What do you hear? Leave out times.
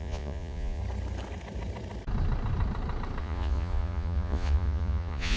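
A car's engine runs at a low idle as its tyre rolls slowly over plastic containers, crushing them.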